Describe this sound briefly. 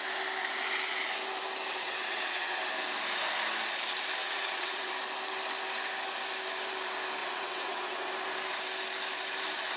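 Galotrax 300 tracked forestry mulcher running hard as it grinds brush.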